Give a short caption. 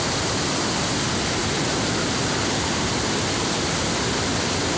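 Steady, loud rushing of floodwater on the Indus at Chashma Barrage as it churns through and past the barrage.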